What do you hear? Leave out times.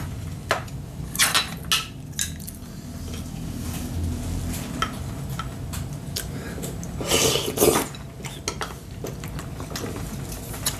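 Tableware clinking and knocking: chopsticks and a spoon against ceramic bowls and plates as a meal is set out and begun.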